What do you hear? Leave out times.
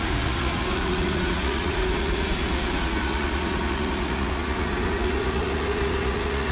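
Diesel engine of a MAGNI HTH 16.10 telehandler running steadily under hydraulic load as the boom lifts the forks.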